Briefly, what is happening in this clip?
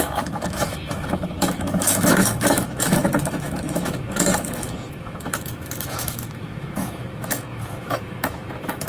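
Steel chains clinking and rattling against a hydraulic bottle jack and a steel bar.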